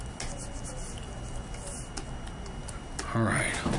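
A few sparse clicks at the computer's controls over a low steady hum.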